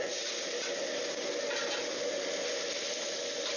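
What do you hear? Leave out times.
Stir-frying in a wok: beef, vegetables and noodles sizzling while a metal ladle scrapes and tosses them.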